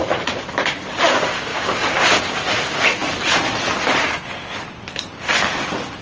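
A large paper poster rustling and crackling as it is unrolled and held up, a run of irregular crinkles and scrapes that eases off a little past the middle.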